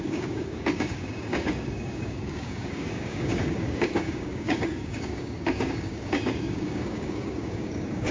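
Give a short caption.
Covered freight box wagons rolling past close by: a steady rumble of wheels on rail, with wheelsets clicking over the rail joints in repeated clusters.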